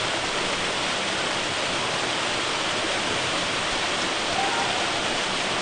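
Mountain stream rushing steadily over rocks, a continuous even wash of running water.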